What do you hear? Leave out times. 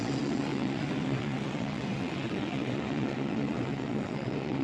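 Coaches of a steam-hauled passenger train rushing past close by, wheels running on the rails with a steady rushing noise.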